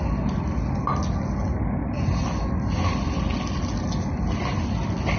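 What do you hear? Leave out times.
A hand mixing thick besan (gram-flour) batter with chopped potato and onion in a steel pot: faint, wet stirring.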